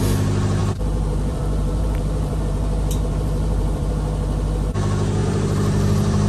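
Steady machinery hum in a motor yacht's engine room, a drone of several fixed low tones that changes abruptly twice, about half a second in and about four and a half seconds in.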